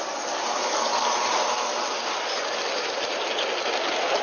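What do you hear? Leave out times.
G-scale model train running on brass track.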